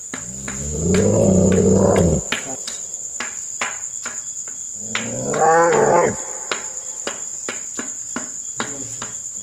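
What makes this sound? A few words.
crickets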